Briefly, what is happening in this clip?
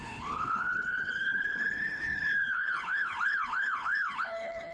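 London Fire Brigade Mercedes pump ladder's siren.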